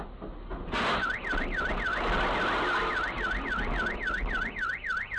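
Road and engine noise, then a loud crash as a truck strikes the car about a second in. A car alarm follows, wailing quickly up and down about four to five times a second over crunching and clattering debris, until the sound cuts off abruptly near the end.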